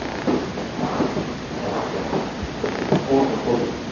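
A low voice speaking quietly in short, broken phrases, with a longer phrase a little after three seconds in.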